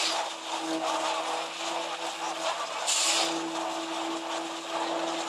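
Steady mechanical hum of concrete-placing equipment, a concrete pump and poker vibrators working fresh concrete into a rebar raft, swelling and easing in level. A short burst of hiss comes about two and a half seconds in.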